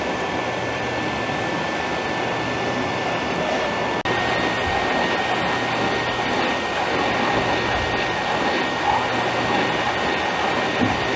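Hot-air rework station blowing steadily with a thin whine, heating the eMMC flash chip on a TV main board to desolder it. The whine steps slightly higher after a brief dip about four seconds in.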